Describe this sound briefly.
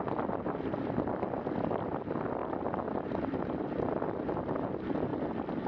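Steady wind rushing over the microphone of a bicycle-mounted Garmin VIRB action camera, mixed with tyre noise on asphalt, while riding at about 20 km/h.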